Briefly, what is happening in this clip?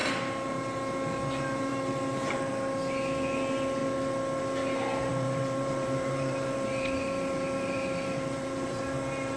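Pines NC-2 CNC tube bender's hydraulic unit idling with a steady hum, with a couple of light clicks.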